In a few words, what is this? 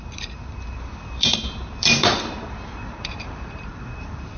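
hammer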